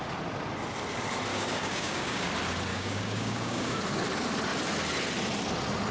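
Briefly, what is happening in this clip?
Steady rumble and hiss of motor vehicles, the low engine note shifting in pitch now and then.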